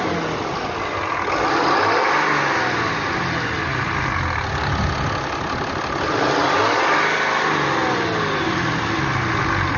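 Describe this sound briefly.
Brand-new 6.7 L Cummins inline-six turbo diesel, about 1,200 miles on it, running.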